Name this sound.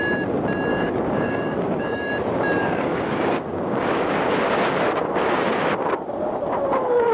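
variometer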